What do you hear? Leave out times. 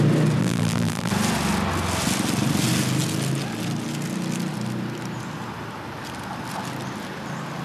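Road traffic going by.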